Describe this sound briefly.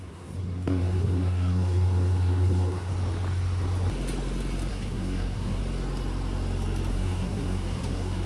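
A diesel engine idling close by.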